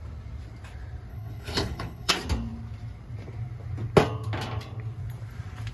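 Sharp clanks and knocks of a boiler's sheet-metal front panel being handled and taken off, loudest about two and four seconds in, over a steady low hum.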